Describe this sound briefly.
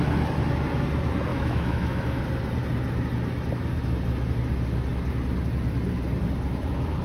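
Heavy vehicles, among them an armored SWAT truck, driving past on a highway.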